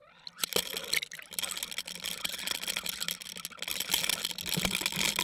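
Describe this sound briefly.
Water rushing and crackling over an underwater fishing camera's housing as the camera is reeled up through the water, with many small clicks and knocks.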